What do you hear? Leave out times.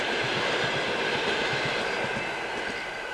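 ChS7 electric locomotive hauling a passenger train past.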